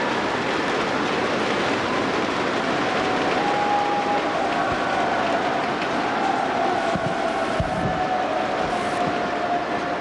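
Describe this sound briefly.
A large arena crowd cheering and chanting in long held unison calls. Under it runs a dense, fast clatter of inflatable thundersticks being beaten together.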